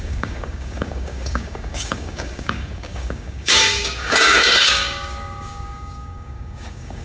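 Aluminum scrap clanking against a metal workbench: a sharp knock about halfway through, then a quick cluster of clangs that leave a metallic ring fading over about two seconds. Light ticks and shuffles come before it.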